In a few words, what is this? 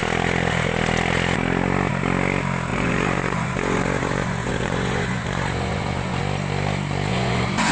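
tiller engine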